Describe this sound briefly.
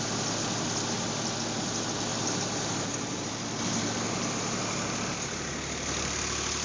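Swaraj 735 FE tractor's three-cylinder diesel engine running under load, driving a rice huller through the PTO, over the huller's steady rushing noise.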